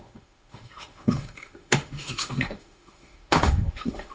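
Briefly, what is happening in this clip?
Irregular knocks and clattering, about half a dozen sharp strikes with short rattles after them.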